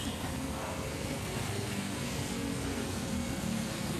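Car-wash machinery running steadily: a loud, even rushing noise with a faint steady hum underneath.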